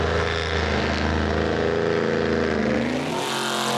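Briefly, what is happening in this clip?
A car engine revving, its pitch rising and falling.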